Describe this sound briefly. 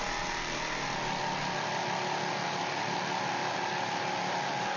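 Brushless cordless jigsaw running steadily while its reciprocating blade cuts through a thick wooden board.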